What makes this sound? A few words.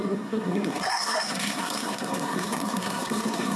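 rubber chicken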